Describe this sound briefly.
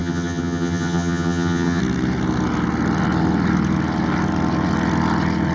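Packard-built Merlin V-12 engines of P-51 Mustangs in three takes. In the first, one runs at takeoff power on its roll, its pitch falling as it passes.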